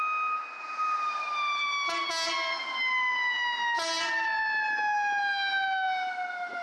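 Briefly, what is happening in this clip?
Sirens of Los Angeles Fire Department emergency vehicles responding. A paramedic rescue ambulance's siren wails, rising and falling slowly.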